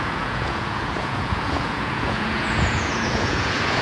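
Steady outdoor street noise, with road traffic running in the background.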